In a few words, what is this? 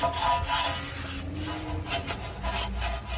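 cloth wiping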